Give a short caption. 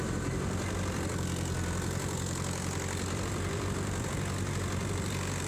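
UTB 651 4x4 tractor's diesel engine running steadily under load while pulling a plough, heard from inside the cab; its note shifts slightly in pitch now and then.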